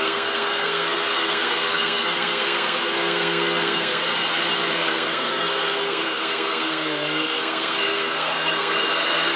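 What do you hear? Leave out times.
Hoover Tempo Widepath upright vacuum cleaner switched on.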